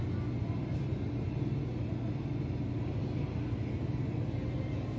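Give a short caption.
Steady background noise: a low hum with an even hiss and no distinct events.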